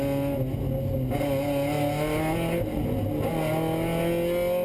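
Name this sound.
race car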